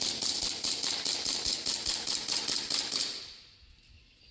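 Redwings Rossi 1911-style gas blowback airsoft pistol firing a rapid string of shots, each one a sharp click-crack of the slide cycling, about seven a second. The shots stop about three seconds in.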